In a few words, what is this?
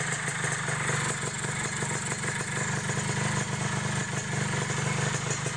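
motorcycle engine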